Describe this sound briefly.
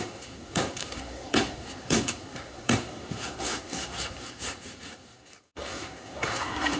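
A knife chopping into a young jackfruit.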